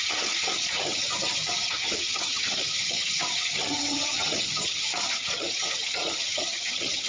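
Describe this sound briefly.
Shallots, garlic, ginger and dried red chillies sizzling steadily in hot sesame oil in a pan, with a spatula stirring and scraping them in short, irregular strokes.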